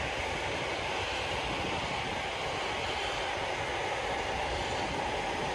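Atlas V rocket's engines roaring as it climbs away from the pad, a steady, loud rumble and crackle that does not let up.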